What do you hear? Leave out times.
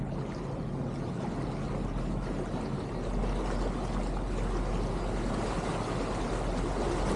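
Passenger motor ship getting under way: a steady low engine hum under the rush of churning water from its propeller wash, growing louder as the ship gathers speed.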